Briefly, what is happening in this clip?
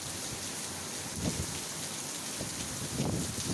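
Heavy rain pouring steadily onto pavement and plants, a constant even hiss.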